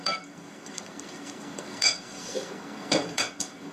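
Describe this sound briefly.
Metal spoon clinking against a mixing bowl while stirring grated potato and onion.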